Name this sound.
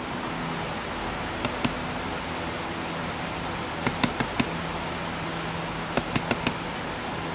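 switch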